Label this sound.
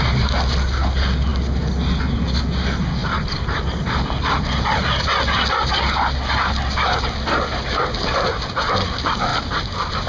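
dog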